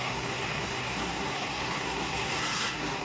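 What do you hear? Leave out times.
Hydraulic handheld core drill running, its core bit cutting into a concrete pipe, over the steady drone of a small engine driving the hydraulic power pack.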